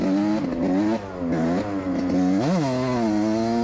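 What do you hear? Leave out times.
Suzuki RM 125 motocross bike's single-cylinder two-stroke engine ridden at full throttle, revving up and down over and over, its pitch climbing and dropping with throttle and gear changes.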